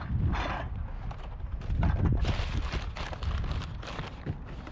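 Footsteps on a dry dirt path with a plastic bag rustling, then rubbish being rummaged in a wheelie bin, a paper takeaway bag crinkling near the end.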